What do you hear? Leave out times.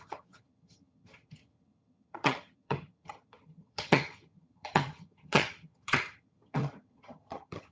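Hands opening and handling a metal trading-card tin and the cards and packaging inside.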